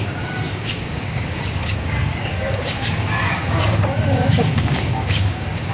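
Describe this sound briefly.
Chickens softly clucking as they peck at feed.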